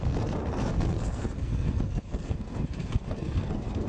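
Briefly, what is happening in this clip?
Strong gusty wind buffeting the microphone during a windstorm, loud and rumbling.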